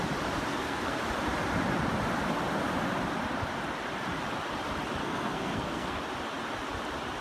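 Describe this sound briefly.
Small ocean waves breaking and washing up a flat sandy beach: a steady surf rush that swells and eases as the sets roll in. Light wind rumbles on the microphone.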